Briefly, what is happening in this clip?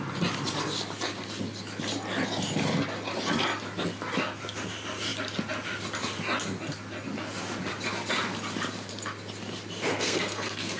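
Two dogs, a boxer among them, play-wrestling.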